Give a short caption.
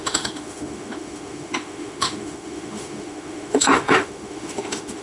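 Glass sharpening plates with sandpaper glued on are set down and knocked against one another on a wooden table: scattered sharp clinks and knocks.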